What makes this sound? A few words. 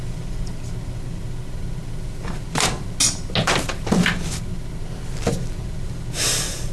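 knocks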